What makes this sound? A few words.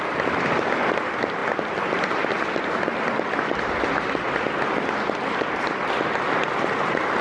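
audience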